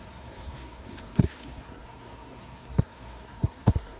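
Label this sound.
camera handling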